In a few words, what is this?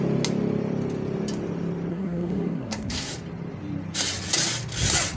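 motor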